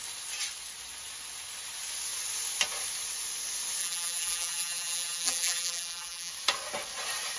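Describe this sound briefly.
Rice and diced vegetables sizzling on the steel plate of a Pit Boss portable flat-top griddle, with a steady hiss.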